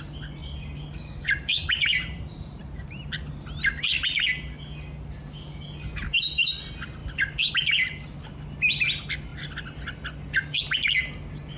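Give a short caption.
Red-whiskered bulbul singing.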